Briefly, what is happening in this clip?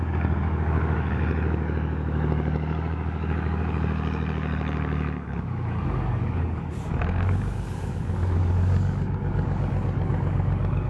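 Eight-wheeled off-road trial truck's engine revved in a string of short bursts.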